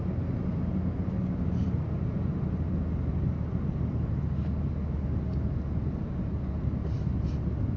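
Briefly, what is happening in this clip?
Steady low road and engine rumble of a car driving, heard from inside the cabin.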